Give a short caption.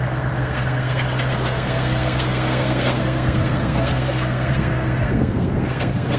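Excavator-mounted RDM34 disc mulcher spinning and grinding through brush, over the steady drone of the John Deere compact excavator's diesel engine.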